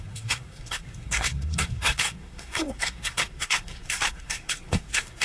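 Lego bricks being pulled apart by hand and dropped into a plastic tub: many quick, irregular small clicks and clatters.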